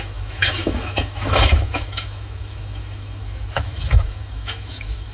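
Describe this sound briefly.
Scattered light clicks and taps, about seven of them, from a plastic LED bulb and its corded lamp socket being handled, over a low steady hum.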